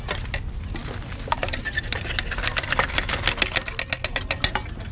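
A rapid run of clicks and clatter, densest in the middle few seconds, like a spoon working a salad in a bowl, over a steady low hum.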